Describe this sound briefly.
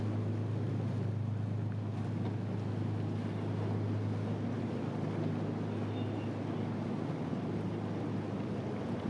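Motorboat engines droning steadily on a canal over a constant rush of wind and water.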